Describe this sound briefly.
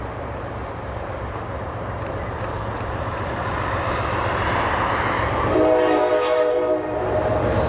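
GE TE33A diesel locomotive approaching at the head of a freight train, its engine getting louder.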